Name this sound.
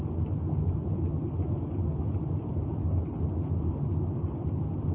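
ambience drone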